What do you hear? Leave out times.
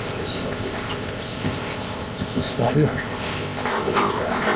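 A flying insect buzzing close by, its hum wavering in pitch and swelling and fading as it moves around.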